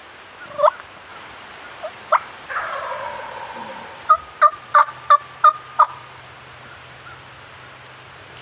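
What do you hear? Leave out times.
Crunching and rustling in dry leaf litter.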